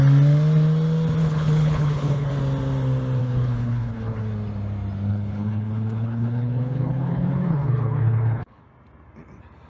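A car engine rising in revs as it pulls away, then running fairly steadily at moderate revs with a small blip, before cutting off suddenly about eight and a half seconds in.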